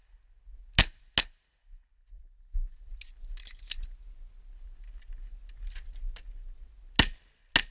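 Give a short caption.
Semi-automatic pistol fired in quick pairs and singles during a timed stage.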